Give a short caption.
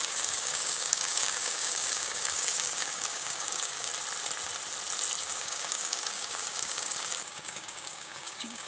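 Chopped wild mushrooms sizzling as they fry in oil in a wok, a dense crackling hiss.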